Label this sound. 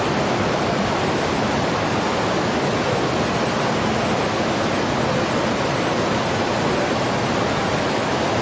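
fountain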